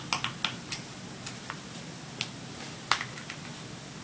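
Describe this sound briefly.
Scattered light clicks and taps from small iPod Touch parts (glass digitizer frame, metal housing) being handled by fingertips on a table, over near silence.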